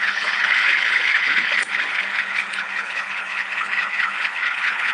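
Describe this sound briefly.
Model railway diesel switcher and freight cars rolling slowly along the layout track: a steady rattling, scraping clatter of small wheels and motor, with a faint steady hum underneath.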